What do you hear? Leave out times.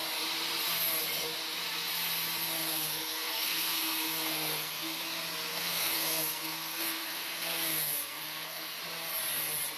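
Corded angle grinder running against the steel axle tube of a Ford 8.8 rear axle.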